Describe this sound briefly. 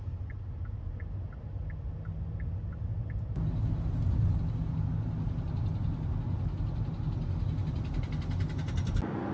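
Engine and road noise inside a moving Kia car's cabin, in slow traffic, the rumble changing abruptly several times.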